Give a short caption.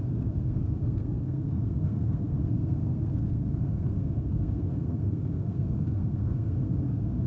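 Steady low rumble of engine and airflow noise heard inside the passenger cabin of a Boeing 767 climbing after takeoff.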